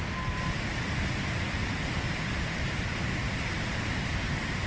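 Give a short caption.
A Pyrenean mountain river, the Gave, in flood: a steady, unbroken rush of fast, churning floodwater.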